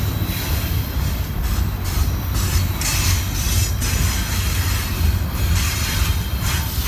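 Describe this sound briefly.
Double-stack intermodal well cars rolling slowly past on steel wheels, a low rumble under high, steady wheel squeal.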